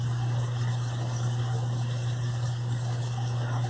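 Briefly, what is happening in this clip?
Brastemp BWL11 top-load washing machine draining: its drain pump runs with a steady low hum.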